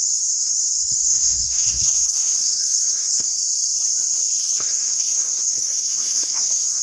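Steady high-pitched chirring of an insect chorus, unbroken throughout, with a few faint footsteps on the grassy path.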